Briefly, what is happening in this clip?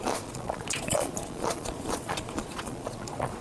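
Close-miked mouth sounds of eating Peyang instant yakisoba noodles.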